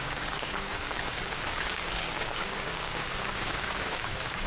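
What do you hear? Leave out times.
Rain falling steadily: a dense, even patter of many small drop hits.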